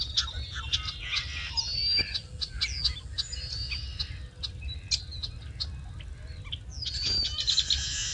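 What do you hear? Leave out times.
Marsh birds at dawn picked up by a parabolic dish microphone: many overlapping songs, chirps and calls.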